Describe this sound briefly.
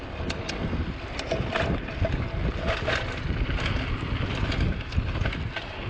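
Wind buffeting an action camera's microphone as a bike is ridden, a heavy, uneven rumble, with scattered sharp clicks and rattles from the bike.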